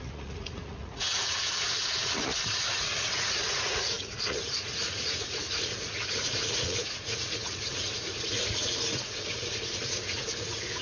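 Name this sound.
water tap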